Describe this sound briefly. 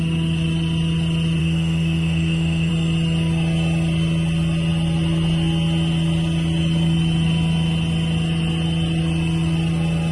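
Four-line facial tissue folding and counting machine running at speed: a steady, loud mechanical hum with a constant high whine over it.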